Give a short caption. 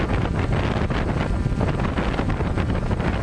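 DJI quadcopter in flight: the whir of its motors and propellers, mostly buried under heavy wind buffeting on its onboard camera's microphone, steady throughout.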